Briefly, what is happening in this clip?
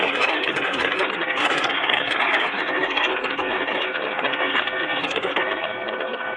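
Automatic car wash heard from inside the car's cabin: water spray and rotating brushes working over the bodywork and windscreen make a dense, steady rush.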